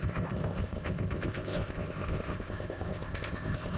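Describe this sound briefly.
Small fishing boat's engine running steadily with a fast, even beat.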